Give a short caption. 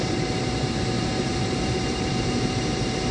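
Electric locomotive standing at close range, its cooling fans and electrical equipment giving a steady loud hum with several whining tones.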